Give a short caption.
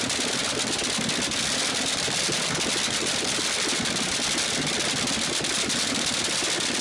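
Front-engine AA/FD fuel dragster's supercharged, nitromethane-burning V8 cackling at idle, loud and steady throughout.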